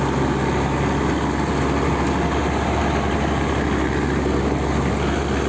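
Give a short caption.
Guru Nanak combine harvester running steadily while harvesting rice: its engine and threshing gear make a loud, unbroken drone.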